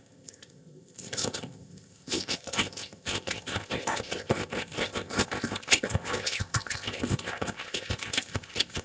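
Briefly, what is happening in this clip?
Close-miked drinking from an iced glass mug, with repeated swallows, ending in a short pitched exhale. After a quieter pause comes steady wet chewing of raw horse mackerel sashimi, with moist mouth clicks and lip smacks.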